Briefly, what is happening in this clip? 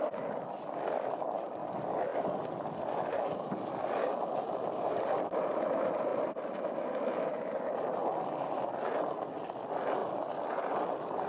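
Skateboard wheels rolling steadily over rough asphalt.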